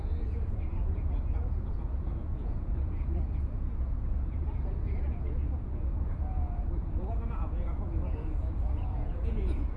Sitting in the Park, Birds singing, Traffic Sound, A group of people chatting and rest